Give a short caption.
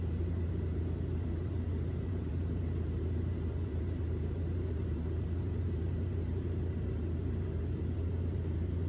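Aircraft engine drone heard from inside the passenger cabin in flight.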